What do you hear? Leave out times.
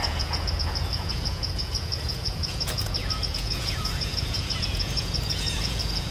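Insects trilling steadily at a high pitch.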